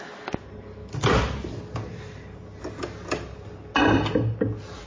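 A ceramic bowl being handled into a microwave and set down on its glass turntable. There is a knock about a second in, then a sharp clink with a short ring about four seconds in as the bowl goes down, followed by a few small clatters.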